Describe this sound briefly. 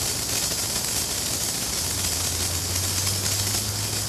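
Senko hanabi (Japanese incense sparkler) burning, its dross ball throwing sparks: a steady fizzing hiss, strongest in the highs, with a faint low hum underneath.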